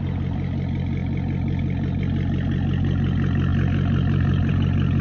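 Dodge Challenger Hellcat's supercharged 6.2-litre V8 idling steadily through a modified exhaust (mid and rear muffler delete, rear resonator delete, high-flow catalytic converters) at the quad tips, a deep, even exhaust note.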